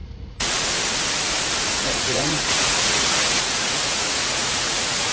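Loud, steady static hiss like a detuned television, which starts suddenly about half a second in and swells slightly around three seconds in.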